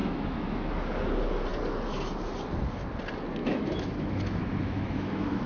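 Wind rushing over a handlebar-mounted action camera's microphone and road rumble from a bicycle riding along a city street, with scattered rattling clicks in the middle. A low steady engine hum from passing traffic comes in about two-thirds of the way through.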